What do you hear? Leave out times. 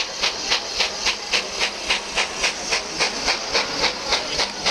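Steam locomotive puffing as it draws slowly towards the platform, its exhaust beats in a fast, even rhythm over a steady hiss of steam, growing a little louder as it comes closer.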